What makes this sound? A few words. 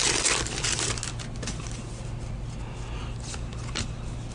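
card pack wrapper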